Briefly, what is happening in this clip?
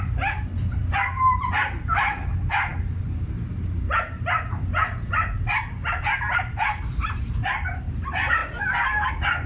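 A crowd of dogs barking and yapping in short, rapid, overlapping barks.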